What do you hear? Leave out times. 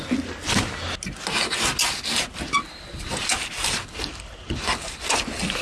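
A filleting knife scraping and slicing along a snapper fillet on a hard cutting surface as the fillet is skinned, with rubbing, scraping and scattered knocks as the fish is handled.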